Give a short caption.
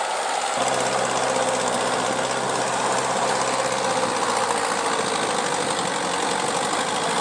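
Mahindra tractor's diesel engine running steadily under load as the cage-wheeled tractor works through deep paddy mud.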